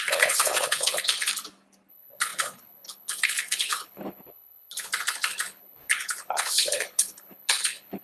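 Computer keyboard typing in three quick bursts of keystrokes with short pauses between; the last burst is the longest.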